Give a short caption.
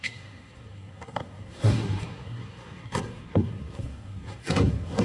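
Knocks, clunks and scraping as a Thermo King condenser fan motor is worked loose and lifted out of its metal fan shroud.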